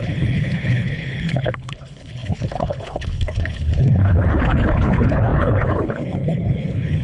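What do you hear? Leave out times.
Scuba diver breathing through a regulator underwater.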